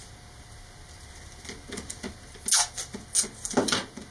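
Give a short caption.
Masking tape being pulled off the roll and torn, heard as a handful of short sharp rips and clicks.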